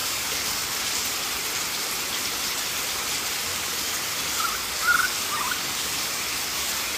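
Heavy rain falling steadily, a constant hiss. About four and a half seconds in, three or four short high squeaks come in quick succession.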